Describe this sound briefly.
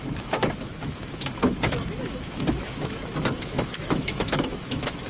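Golf-ball-sized hail pelting down: a dense, irregular clatter of sharp knocks over a steady rain-like hiss.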